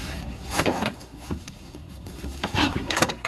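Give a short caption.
Box truck's rear cargo door being unlocked and opened: scattered metal clicks, clanks and key jangles.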